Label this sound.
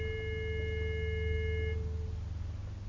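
musical tones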